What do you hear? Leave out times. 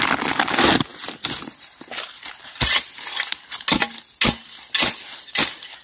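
A hoe chopping into and scraping dry, loose soil, pulling earth over fertilizer granules.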